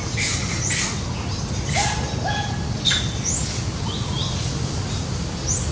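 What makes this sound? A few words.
animal calls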